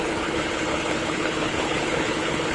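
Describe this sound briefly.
Cummins ISX15 15-litre inline-six diesel engine running steadily at idle on a test stand.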